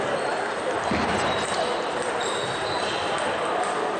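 Busy sports-hall ambience: table tennis balls clicking off bats and tables at the surrounding matches, over a background hubbub of voices, with a louder swell of noise about a second in.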